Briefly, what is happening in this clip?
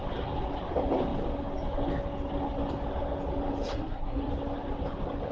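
Running noise inside a JR East E231 series suburban electric train, fitted with a replacement VVVF inverter, at steady speed. Wheels rumble on the rail under a steady low hum, with a few brief clicks from the track.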